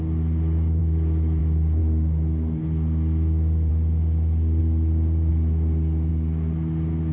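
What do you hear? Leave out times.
De Havilland Canada Dash 8 turboprop engine and propeller during the climb after takeoff, heard from a cabin seat right beside the propeller.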